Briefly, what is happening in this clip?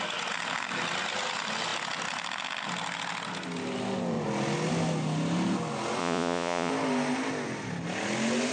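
A mud-bog truck's engine run hard, the revs swinging up and down.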